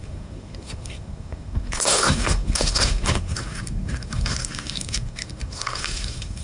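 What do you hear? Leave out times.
Glossy slime squeezed and stretched by hand, crackling and popping in a burst of sharp sticky clicks that trail off. Later come scattered sharp clicks and a soft thump from small plastic toys and containers being handled.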